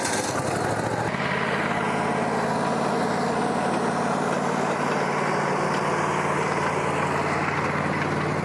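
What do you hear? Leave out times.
Wood-Mizer LT40 portable sawmill's engine running steadily while the mill is levelled on its hydraulics.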